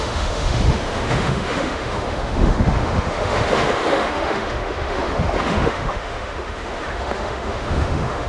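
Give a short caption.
Wind buffeting the microphone over the wash of sea waves, a steady gusty rush with a heavy low rumble.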